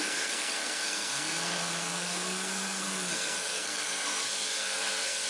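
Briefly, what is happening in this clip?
Pressure washer spraying water onto a rangehood's fan panel to rinse off degreaser.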